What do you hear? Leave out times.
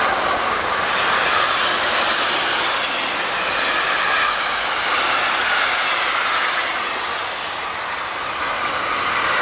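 A long freight train of container and swap-body flat wagons passes close by on the line.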